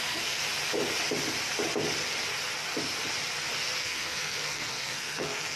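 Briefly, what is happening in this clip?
Diced meat sizzling in hot oil in a nonstick frying pan, a steady hiss, while a wooden spoon stirs it. The spoon knocks and scrapes against the pan in several short spells of quick taps.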